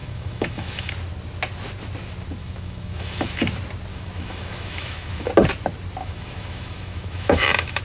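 A few scattered knocks and clicks over a steady low electrical hum, with two sharper, louder knocks about five and seven seconds in.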